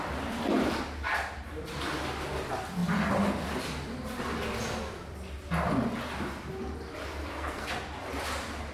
Rádio Zero, IST, Lisboa... shoveling water after the flood
Shovelling water out of the area where Rádio Zero new studios will be, after a big day of rain has siped inside the building.
Olympus LS-5